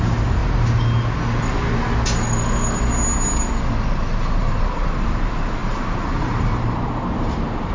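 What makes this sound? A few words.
traffic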